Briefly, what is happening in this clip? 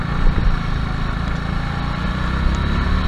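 Go-kart engine running hard on an indoor circuit, heard from the kart itself, its pitch rising and falling as the driver accelerates and lifts through the corners. A few sharp knocks cut in.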